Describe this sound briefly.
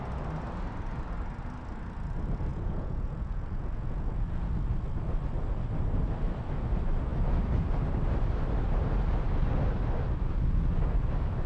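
Steady low wind rumble on an Insta360 X4's built-in microphone, fitted with a furry wind muff, while riding an e-bike at speed, mixed with road and tyre noise.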